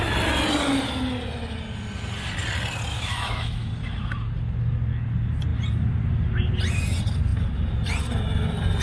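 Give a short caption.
Electric RC trucks' brushless motors whining as they speed along, several times over, each whine rising and falling in pitch as a truck accelerates and passes, over a low steady rumble.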